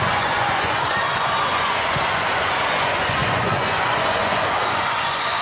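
Steady din of a large hall full of volleyball courts in play: volleyballs being hit and bouncing, over a constant murmur of many voices.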